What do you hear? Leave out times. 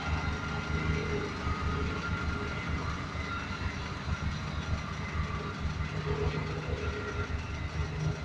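Diesel engines of road rollers running steadily as they compact fresh asphalt: a rubber-tyred roller passing close and a drum roller working further off.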